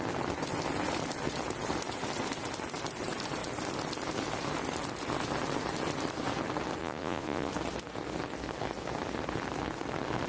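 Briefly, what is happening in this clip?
Heavy rain falling steadily, a dense even hiss of drops.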